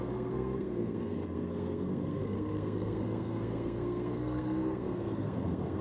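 Motorcycle engine running at a steady cruise under continuous wind and road rush, its note shifting slightly about four and a half seconds in.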